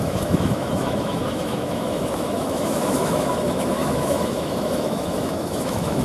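Steady wind and sea noise, with gusts buffeting the microphone, the strongest about half a second in.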